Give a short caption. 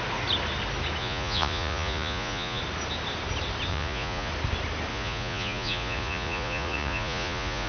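Small birds chirping intermittently in high short calls over a steady low outdoor rumble.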